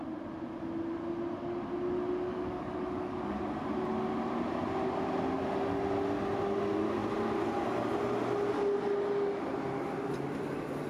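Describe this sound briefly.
PKP Class EP07 electric locomotive pulling a passenger train away from a station, with a whine that rises in pitch as it gathers speed past.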